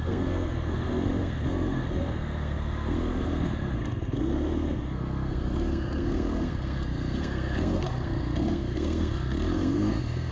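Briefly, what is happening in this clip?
Enduro dirt bike engine revving up and down continuously while being ridden, its pitch rising and falling with the throttle.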